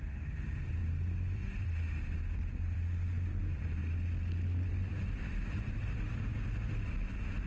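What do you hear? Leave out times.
Steady low rumble of road and wind noise picked up by a low-mounted camera on a moving vehicle driving in traffic.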